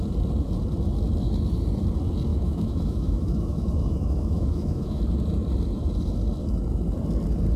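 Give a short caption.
Boeing 737 airliner on its takeoff roll, heard from inside the cabin: the jet engines at takeoff thrust, with a steady low rumble from the wheels running on the runway and a faint high whine above it.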